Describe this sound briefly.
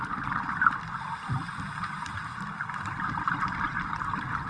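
Scuba regulator breathing heard underwater: slow breaths.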